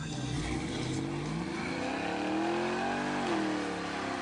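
The GAZ Volga's truck-based 5.3 Vortec LM7 V8 with an LS1 intake, revved hard through its exhaust during a burnout with the rear tyre spinning. The revs pulse at first, then climb steadily to a peak about three seconds in and drop back before the end.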